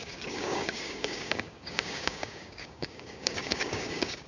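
Toothbrush scrubbing oil around inside a shotgun's steel action: bristles rasping in short, irregular strokes, with scattered light clicks.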